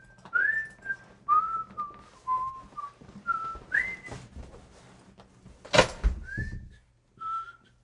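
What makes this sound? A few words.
whistling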